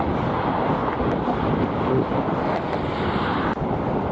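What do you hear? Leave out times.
Strong wind blowing across the microphone.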